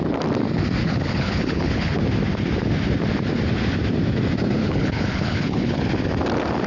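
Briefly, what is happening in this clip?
Strong wind buffeting the microphone over storm surf breaking and washing up a sandy shore, a loud, steady rush.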